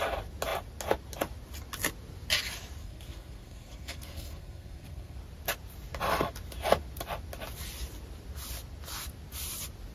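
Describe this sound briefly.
Paper handling close to the microphone: stickers and paper pieces slid and pressed onto a journal page with metal tweezers, giving soft rustling swishes and light clicks, over a steady low hum.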